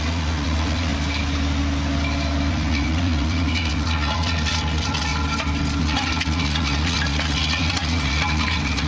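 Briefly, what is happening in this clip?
Avant 635 compact loader's diesel engine running steadily while its Harley box rake's roller works loose soil.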